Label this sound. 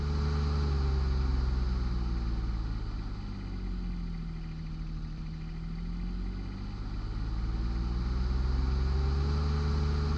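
engine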